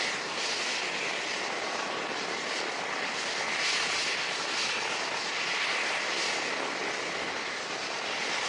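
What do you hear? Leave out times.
Attack helicopter's turbine engines running on the ground with the rotor turning: a steady, loud rushing whine, with louder surges of hiss now and then.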